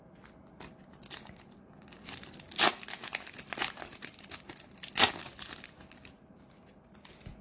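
Trading card booster pack wrapper being torn open and crinkled by hand: irregular crackling, with two louder tears about two and a half and four and a half seconds in.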